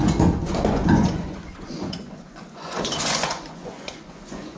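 Scuffs, knocks and clinks of diving gear and boots on a slate floor as a man carrying a scuba cylinder shifts and gets up, busiest in the first second, with a brief hissing rush about three seconds in.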